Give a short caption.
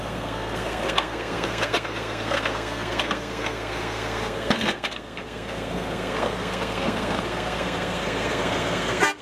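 Kubota mini excavator's diesel engine running steadily under working load, with a few sharp knocks spread through.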